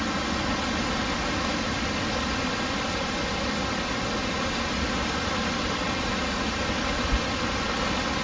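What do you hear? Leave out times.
Steady rushing of water in a river gorge: the even roar of falls and rapids.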